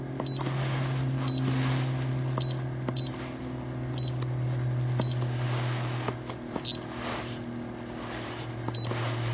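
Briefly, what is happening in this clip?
Handheld iCarsoft i930 diagnostic scanner beeping at button presses while its menus are scrolled: about a dozen short, high beeps at irregular intervals, over a low steady hum.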